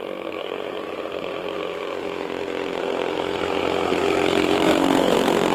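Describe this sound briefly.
The 20cc RCGF two-stroke gasoline engine of a Seagull Decathlon 120 RC model plane in flight, a steady buzzing drone. It fades as the plane flies off.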